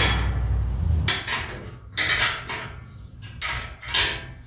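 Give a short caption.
Steel tools and parts clanking and clinking on a steel track frame.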